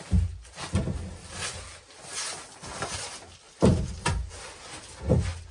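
Dull wooden thumps and knocks as a chainsaw-milled plank is handled and set on log floor joists, mixed with footsteps; several separate knocks, spread through the stretch.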